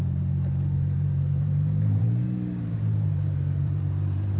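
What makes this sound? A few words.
truck engine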